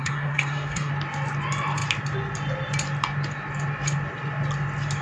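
Plastic spoon stirring lukewarm milk in a glass bowl to dissolve yeast and sugar, with scattered light clicks of the spoon against the glass over a steady low hum.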